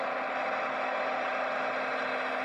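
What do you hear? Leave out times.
Electric hydraulic pump of a radio-controlled Liebherr excavator running steadily, a constant mechanical whine whose pitch shifts slightly now and then as the boom and log grapple are worked.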